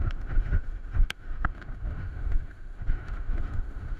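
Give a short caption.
Skis running downhill over snow, a steady scraping hiss, with rumbling wind buffeting on an action camera's microphone and frequent sharp clicks and knocks throughout.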